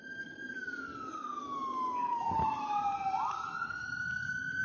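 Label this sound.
fire engine siren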